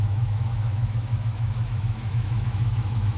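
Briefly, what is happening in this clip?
A 2008 Dodge Charger R/T's 5.7 L Hemi V8 idling steadily, just reassembled with new multi-layer head gaskets and ARP head bolts.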